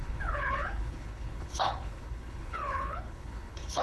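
A pet parrot giving two short calls about two seconds apart, each dipping and then rising in pitch. A sharp click falls between the calls and another comes near the end.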